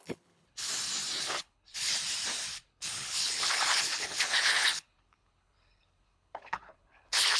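80-grit sandpaper rubbed by hand over the hardened, cracked outer layer of a Nissan 300ZX axle's rubber CV joint boot, in four sanding bursts of about one to two seconds each. A few light clicks fall between the third and fourth bursts.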